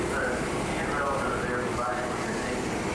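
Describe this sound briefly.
A ferry's engine running with a steady low hum, under the chatter of many passengers talking at once.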